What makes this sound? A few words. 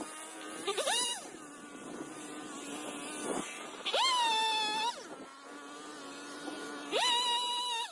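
chainsaw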